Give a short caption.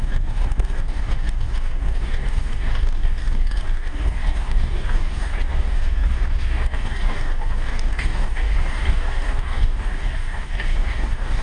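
Vehicle driving along a dirt road, heard from inside the cab: a steady low rumble of engine and road noise.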